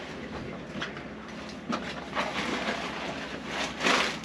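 Gift wrapping and packaging crinkling and rustling as presents are handled, in irregular bursts with a few small clicks; the loudest crinkle comes about four seconds in.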